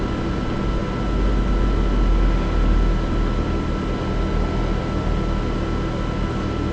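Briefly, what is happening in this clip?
Steady room noise: a low hum and an even hiss, with a faint steady high tone above them.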